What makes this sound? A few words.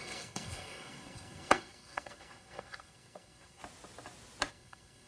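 plastic fastener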